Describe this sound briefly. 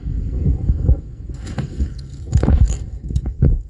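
Dull knocks and bumps over low rumbling handling noise.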